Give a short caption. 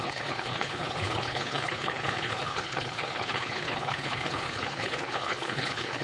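Thin tomato gravy at a rolling boil in a pan, a steady crackling bubble, kept at the full boil needed for raw black urad dal batter dumplings to set when dropped in.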